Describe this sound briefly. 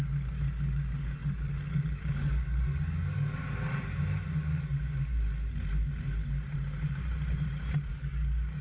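Vehicle engine running as it drives along a muddy dirt track, its pitch rising and falling several times as it revs up and eases off.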